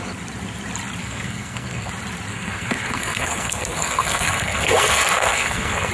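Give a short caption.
Small waves lapping and washing on a sandy, pebbly beach, swelling louder a few times.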